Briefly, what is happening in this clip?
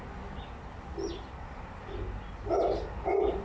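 A dog barking in short single barks at irregular gaps.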